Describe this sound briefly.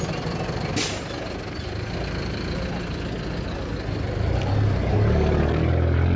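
Road traffic at close range.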